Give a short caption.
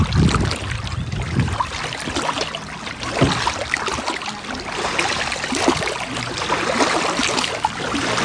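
Small lake ripples lapping and trickling at the water's edge, a steady wash of little splashes and clicks.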